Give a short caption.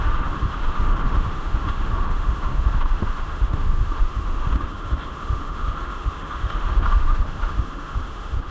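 Mountain bike being ridden over a rough dirt trail: an uneven rumble and rattle of tyres and frame over the ground.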